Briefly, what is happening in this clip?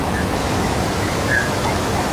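Steady hiss of open outdoor ambience.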